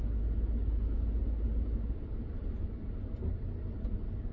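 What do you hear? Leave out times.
Steady low rumble of a moving vehicle's engine and tyres on a wet motorway, heard from inside the cab.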